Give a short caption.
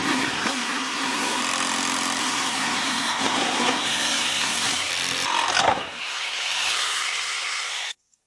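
Corded handheld power tool cutting through a washing machine's plastic outer tub.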